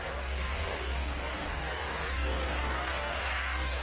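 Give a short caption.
A helicopter flying low overhead with a pulsing rotor beat, mixed with the steady drone of the Avro Lancaster's four Rolls-Royce Merlin piston engines.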